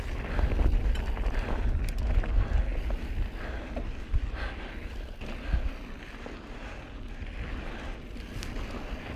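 Specialized Stumpjumper mountain bike ridden fast down a dirt singletrack: tyres running over the dirt and the bike rattling with scattered sharp clicks and knocks. A heavy, steady rumble of wind buffets the body-mounted camera's microphone throughout.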